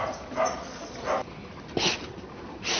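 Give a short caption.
Two young puppies tussling over a stiff-bristled broom on stone paving: scuffling and scratching.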